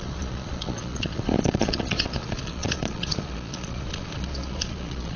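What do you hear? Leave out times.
HoMedics three-tier tabletop fountain: water trickling and dripping from tier to tier, heard faintly as scattered small drips and splashes over a low steady hum.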